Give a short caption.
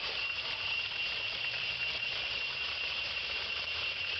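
Steady chorus of forest insects.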